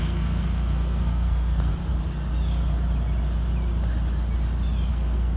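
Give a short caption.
A steady low engine hum, like a motor running nearby, with a few faint bird chirps.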